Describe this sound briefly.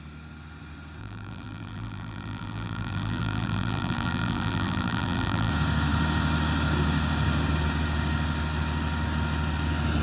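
Šálek Cabrio 47 hp compact tractor's engine running steadily under load, with its rear-mounted Stark KM 155 flail mulcher spinning as it mulches grass; a continuous drone.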